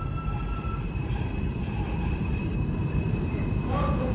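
R160 subway train pulling out of the station: a steady rumble of wheels on rail under the steady high whine of its traction motors, growing slowly louder. A short, sharp metallic squeal comes about four seconds in.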